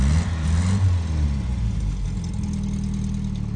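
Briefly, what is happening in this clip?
1956 Nash Metropolitan's four-cylinder engine catching and revving up and back down.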